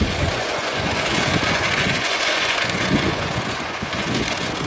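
Ground fountain firework spraying sparks: a steady, dense hissing crackle, with a few low thumps.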